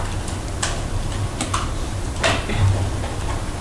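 Light clicks of calculator keys being pressed at an uneven pace, over a steady low hum.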